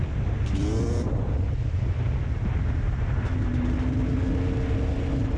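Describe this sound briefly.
Dirt bike engine running at riding speed, its pitch rising and falling with the throttle, under heavy wind rumble on the microphone.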